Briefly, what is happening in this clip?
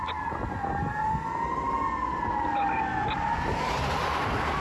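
Fire engine siren wailing, its pitch slowly falling and rising again, getting louder as the engine approaches.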